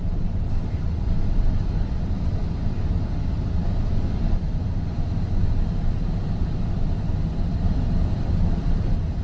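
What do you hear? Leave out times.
Steady low rumble inside a moving Metrolink commuter train: wheels running on the rails at speed.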